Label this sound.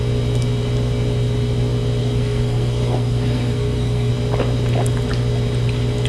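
mains hum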